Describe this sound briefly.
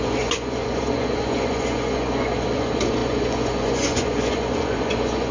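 A cardboard figure box is handled and its tape cut open, giving a few short sharp clicks and taps over a steady room hum.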